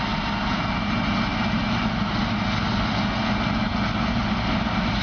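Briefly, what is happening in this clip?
New Holland TC54 combine harvester running steadily while harvesting. It gives a continuous, even machine drone.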